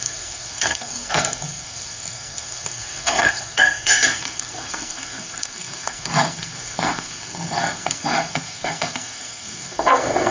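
Garlic cloves sizzling steadily in hot oil in a metal kadhai, browning, while a steel spoon stirs them with sharp clinks and scrapes against the pan every second or two, a quick run of scrapes near the end.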